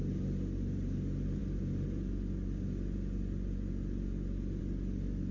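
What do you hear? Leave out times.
An electric motor running with a steady low hum.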